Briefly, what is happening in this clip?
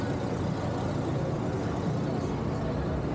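Busy city street ambience: steady traffic noise from cars, buses and trucks.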